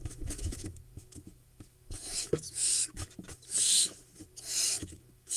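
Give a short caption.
Barn owl nestlings hissing.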